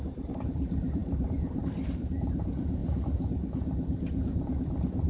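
Small open boat's motor running steadily under way, a low hum that grows a little louder in the first second.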